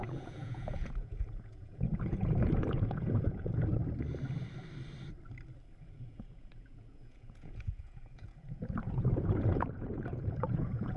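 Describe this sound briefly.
Scuba diver breathing through a regulator underwater.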